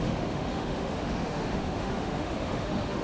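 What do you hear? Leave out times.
River whitewater rushing over a sloping rock shoal close to the microphone: a loud, steady, unbroken rush of water.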